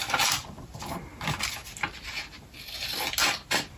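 Scissors snipping through a sheet of paper in a series of short, faint cuts, with light paper rustling between them.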